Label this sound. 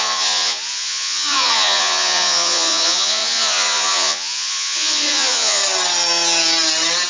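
angle grinder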